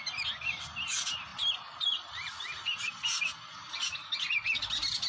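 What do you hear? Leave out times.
Songbirds singing, a rapid and continuous stream of overlapping high chirps and trills.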